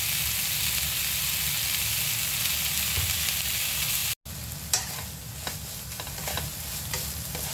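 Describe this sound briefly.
Sliced onions and bell pepper strips sizzling in oil in a nonstick frying pan, stirred and tossed with a wooden spatula, with small scrapes and taps of the spatula on the pan.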